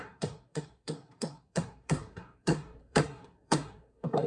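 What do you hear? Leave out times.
A hammer beating a torch-heated, red-hot metal rod held in locking pliers against a bench vise to bend it.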